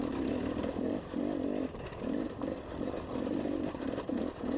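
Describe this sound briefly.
KTM enduro motorcycle engine revving up and down as the bike is ridden off-road, heard from a camera mounted on the bike, its pitch rising and falling with the throttle.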